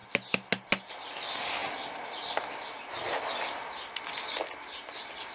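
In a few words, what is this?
plant pot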